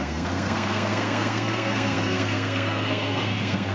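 Ram heavy-duty pickup truck's engine pulling away, its pitch rising briefly as it sets off and then holding at a steady low hum.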